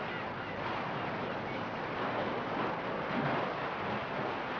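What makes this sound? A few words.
rushing water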